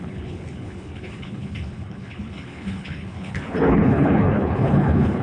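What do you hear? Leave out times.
Thunder during a night thunderstorm.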